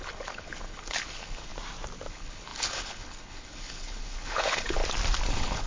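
Hands digging grass roots out of wet marsh mud: wet squelching and the rustle of dry grass stems. Two sharp snaps come about a second and three seconds in, and the handling noise grows louder near the end.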